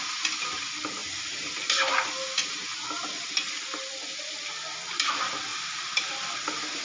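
Squash and string beans sizzling in hot oil in a metal wok while a metal spatula stirs them, with scattered sharp clinks and scrapes of the spatula against the pan.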